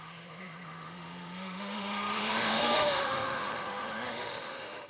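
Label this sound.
ATV engine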